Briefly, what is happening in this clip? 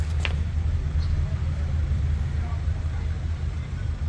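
A steady low rumble of outdoor background noise.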